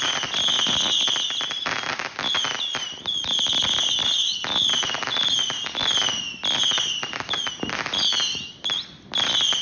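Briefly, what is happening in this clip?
A ground firework going off.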